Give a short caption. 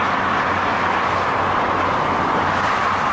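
Steady hiss of multi-lane freeway traffic, tyres on pavement.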